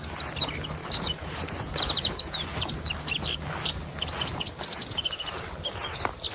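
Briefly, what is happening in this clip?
Small birds chirping in quick, high, sliding notes, many calls overlapping throughout, over a low steady background rumble.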